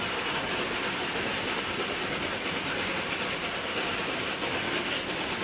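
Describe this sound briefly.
Shay geared steam locomotives double-heading a long, heavy train uphill and passing close: a steady, dense rush of exhaust and running gear, with the cars' wheels on the rails.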